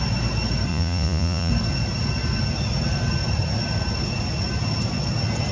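Steady low outdoor rumble with thin, unchanging high-pitched tones over it. The sound cuts out completely for a moment just after the start, then carries on unchanged.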